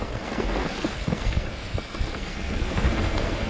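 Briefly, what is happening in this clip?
Specialized Turbo Levo electric mountain bike riding down a dirt trail: tyres rumbling over the ground, with frequent knocks and rattles from the bike over bumps.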